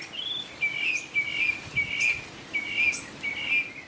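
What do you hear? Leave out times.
Songbirds singing.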